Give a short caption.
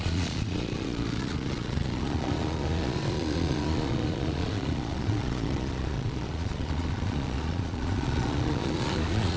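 Royal Enfield Himalayan single-cylinder motorcycle engine running under way at low speed, its revs rising and falling a couple of times as the throttle is opened and eased.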